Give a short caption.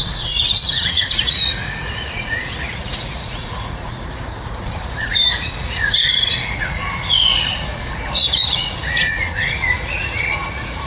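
Rural dawn-chorus-style birdsong: several songbirds chirping and trilling over a steady low rumble.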